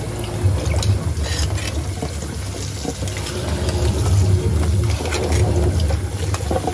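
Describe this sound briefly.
Tap water running into a basin of live blue crabs in a stainless-steel sink, with scattered sharp clicks and clacks as the crabs are stirred and lifted with metal tongs.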